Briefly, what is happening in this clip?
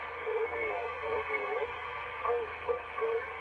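A CB transceiver's speaker carrying a distant station's voice on upper sideband, narrow and thin, with steady band hiss underneath throughout.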